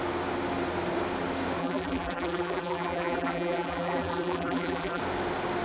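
Heavy machinery running steadily: a constant low hum under an even noise, with a few steady tones that fade in and out.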